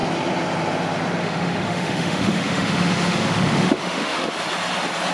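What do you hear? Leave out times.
Heavy diesel truck engines running as trucks drive past.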